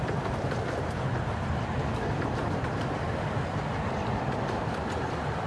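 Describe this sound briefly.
A long train of 15-inch-gauge miniature railway coaches rolling past close by, a steady rumble of wheels on rail with scattered light clicks.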